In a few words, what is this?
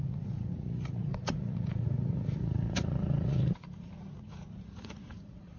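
motor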